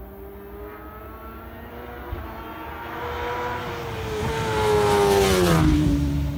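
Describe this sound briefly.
A racing superbike approaching at full throttle.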